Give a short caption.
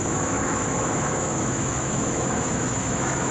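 Insects droning in one steady, unbroken high-pitched tone, with a faint low hum beneath and a few light clicks.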